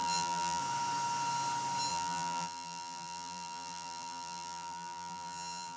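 Table saw with a dado blade running: a steady whine over a low hum, which drops in level about two and a half seconds in. Three brief hissy sounds come on top.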